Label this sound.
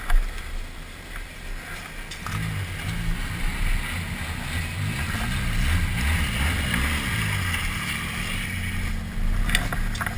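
snowmobile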